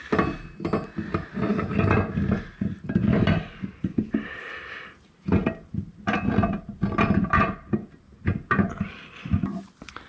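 Metal clinks and knocks of NP435 transmission parts and the gearbox case being handled and set down on a wooden workbench, with some scraping and rubbing between the knocks and a short lull about halfway through.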